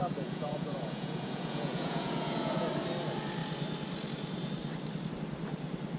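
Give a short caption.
Electric RC model airplane flying past.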